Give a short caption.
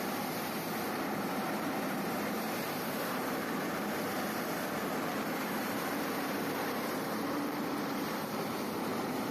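Tractor-driven straw-chopping machine running steadily, with a steady engine hum under the rush of chopped straw being blown out through its pipe.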